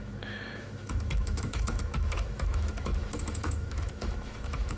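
Typing on a computer keyboard: a quick, irregular run of keystrokes, sparse at first and then steady from about a second in.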